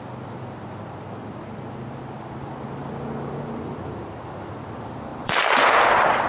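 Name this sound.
rifle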